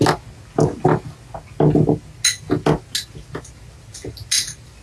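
Scattered light taps and clinks of dishes being handled while wet food is served, several in the first three seconds, then a sharp click about four and a half seconds in.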